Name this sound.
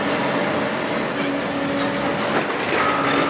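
reversing alarm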